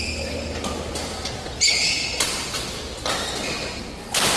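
Badminton rally in a large echoing hall: shoes squeak briefly on the court mat at the start and again about two seconds in, and near the end a racket strikes the shuttlecock with a loud, sharp crack.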